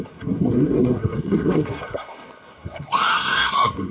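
Footsteps rustling and crunching on wood-chip ground, then near the end a single loud, harsh, honking squawk from the poultry being chased, nearly a second long and dropping in pitch at its end.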